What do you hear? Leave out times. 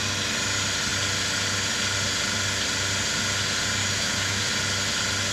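Milking machine's vacuum pump unit running steadily: a hum of several steady tones over a low pulsing throb.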